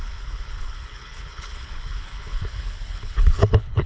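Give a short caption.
Wind buffeting the microphone.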